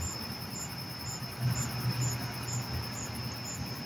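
Night insects, crickets or katydids: a steady high trill with short chirps repeating about twice a second. Underneath is a low, uneven rumble that swells briefly near the middle.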